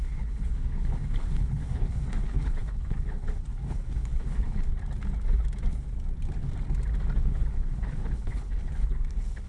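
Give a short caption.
Old vehicle driving on a rough dirt road, heard from inside the cab.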